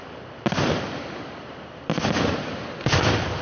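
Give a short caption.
Aerial firework shells bursting in a rapid volley.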